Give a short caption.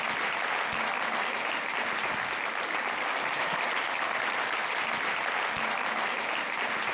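Audience applauding, a dense, steady clapping that holds at one level throughout.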